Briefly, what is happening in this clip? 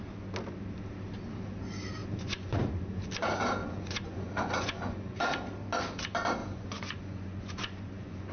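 Kitchen prep clatter.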